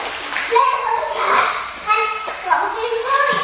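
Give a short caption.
Young girls' high-pitched voices calling out.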